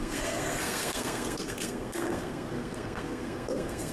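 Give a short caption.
Handling noise of a white laminated flat-pack furniture panel being moved and set down on cardboard: scattered light knocks, taps and scrapes.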